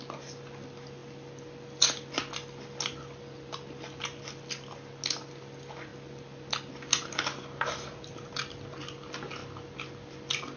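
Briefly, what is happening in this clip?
Close-miked mouth sounds of a person eating rice and chicken curry by hand: wet chewing with irregular smacking clicks, a few of them sharper and louder, over a steady low hum.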